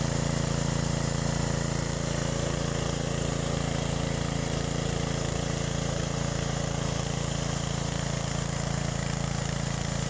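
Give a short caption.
Small petrol engine of a mini garden tiller running steadily under load as its tines dig through dry soil.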